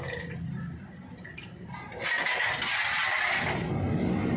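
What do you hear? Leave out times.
Tractor oil drain bolt being washed in diesel: liquid sloshing and splashing with a few light metal clinks.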